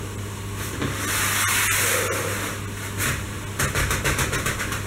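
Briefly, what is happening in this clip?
A man's long, breathy exhale during a seated cool-down stretch.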